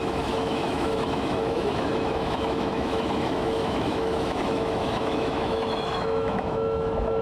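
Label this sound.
crossing bell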